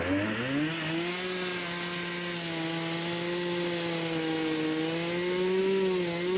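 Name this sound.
chainsaw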